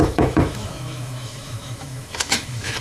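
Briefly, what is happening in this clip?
Four quick knocks on a wooden door.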